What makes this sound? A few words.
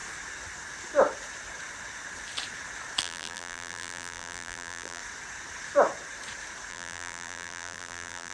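moose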